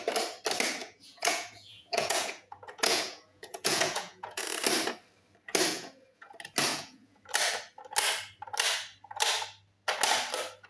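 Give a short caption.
Children's plastic pop-up toys worked by hand.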